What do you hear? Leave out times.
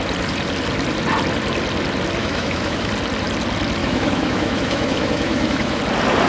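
Rushing water running steadily.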